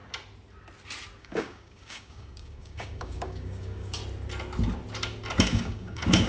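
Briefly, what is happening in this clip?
Yamaha RX100's kick-start lever pumped repeatedly by foot, turning the engine over.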